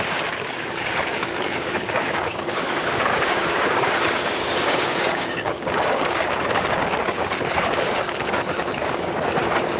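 Bass boat running steadily at speed on the water: outboard motor noise mixed with rushing water and wind buffeting the microphone.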